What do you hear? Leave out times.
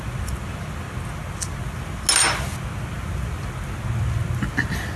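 Gold foil poster board scraping and crinkling under the fingers as a cut-out section is pried and peeled up.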